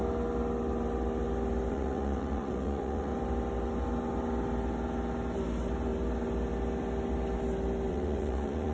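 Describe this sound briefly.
Kubota mini excavator's diesel engine starting on the key and settling to a steady run, heard from inside the cab.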